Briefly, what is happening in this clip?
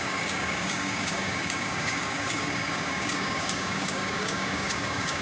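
Neck shrink-sleeve labeling machine for water bottles running steadily.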